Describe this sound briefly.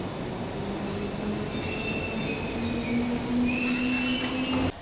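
London Underground District line train running through a subway station platform, its motor whine rising steadily in pitch as it picks up speed, with wheel squeal in the later part.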